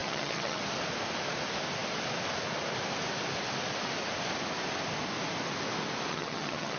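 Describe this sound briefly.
Flowing water rushing steadily, a loud even hiss with no change.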